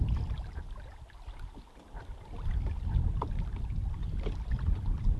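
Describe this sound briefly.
Wind buffeting the microphone over choppy lake water, with water lapping against a canoe.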